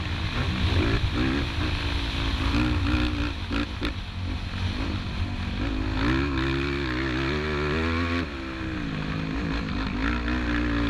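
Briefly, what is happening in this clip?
Yamaha YFZ450 quad's single-cylinder four-stroke engine under hard riding on a dirt track, its pitch climbing and dropping again and again as the throttle is worked, with wind rushing over the microphone.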